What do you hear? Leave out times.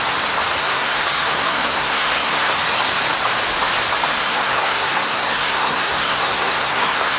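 Steady rain falling, an even hiss.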